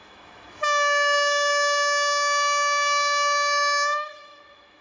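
Indian Railways locomotive horn sounding one long blast of about three and a half seconds at a single steady pitch, starting about half a second in; afterwards the faint rumble of the approaching iron ore train.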